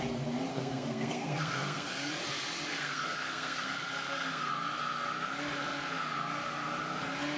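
A car doing a burnout: the engine revs up, and about a second and a half in the rear tyres break loose into a loud, wavering squeal over the engine running at high revs. Near the end the squeal dips briefly as the revs fall and climb again.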